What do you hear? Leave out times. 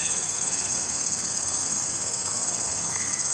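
Steady high-pitched trilling of insects, cricket-like, running without a break.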